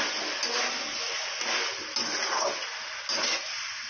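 Metal spatula stirring chicken pieces and dry spice powder in a metal kadai, scraping and knocking sharply against the pan several times over a steady sizzle.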